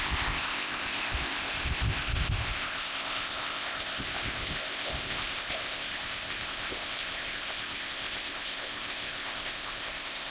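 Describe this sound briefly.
Pool cooling sprayers, fire-hose nozzles on PVC return lines, spraying arcs of water that fall onto the pool surface: a steady, rain-like hiss and patter. The sprayers are running below full pump power.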